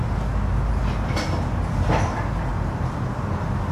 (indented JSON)
{
  "title": "Schonbrunn, kitchen under birdhouse, Vienna",
  "date": "2011-08-18 14:48:00",
  "description": "kitchen sounds under an exotic bird house",
  "latitude": "48.18",
  "longitude": "16.30",
  "altitude": "197",
  "timezone": "Europe/Vienna"
}